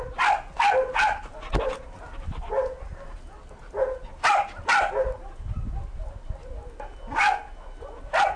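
Dog barking in short, sharp barks, about ten in all, coming in quick groups of two or three.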